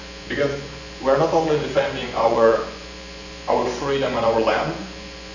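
A man's faint speech in short phrases over a steady electrical hum.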